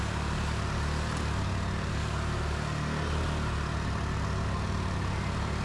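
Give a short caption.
Can-Am ATV engine running steadily as the quad rides a rough trail, heard from on board.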